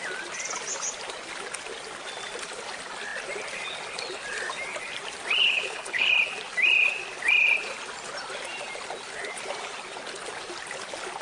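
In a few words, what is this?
birds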